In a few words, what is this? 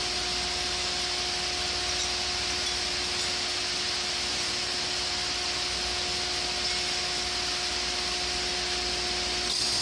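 electric drill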